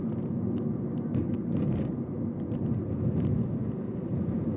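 Steady road and engine rumble inside a car cruising at about 70 km/h, with light scattered ticks over it.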